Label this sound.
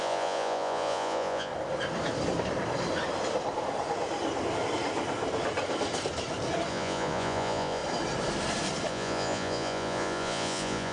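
freight train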